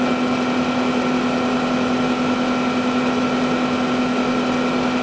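Manual milling machine's spindle running with the end mill lifted out of the cut, not cutting: a steady hum with a fainter high whine.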